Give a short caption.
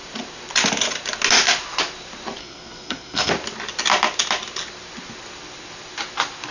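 Aluminium-framed hard carrying case being opened by hand.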